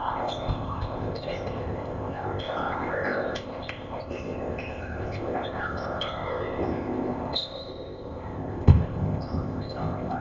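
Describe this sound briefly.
A basketball bouncing repeatedly on a hardwood gym floor during play, among the voices of players and spectators in a large gymnasium.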